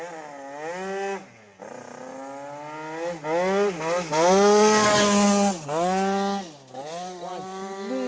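MBK Booster scooter's 100 cc two-stroke kit engine (Fast cylinder) revving hard on acceleration, its pitch climbing and falling back several times as the rider works the throttle. It is loudest about four and a half to five and a half seconds in.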